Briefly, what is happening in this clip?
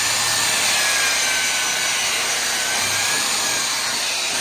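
Corded rotary polisher running at low speed with a wool pad buffing polishing compound into clear-coated paint: a steady electric-motor whine whose pitch drifts slowly up and down as the pad is worked over the panel.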